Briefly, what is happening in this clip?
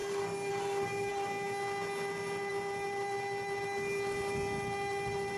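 Four-spindle CNC router with rotary axes running, its spindles giving a steady whine of several held tones as the bits cut workpieces turning in chucks.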